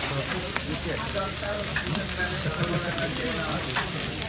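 Slices of raw pork belly and pork skin sizzling on a hot grooved tabletop grill plate, a steady frying hiss dotted with small crackles.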